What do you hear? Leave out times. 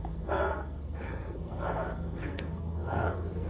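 A cyclist breathing hard while pedalling up a steep climb.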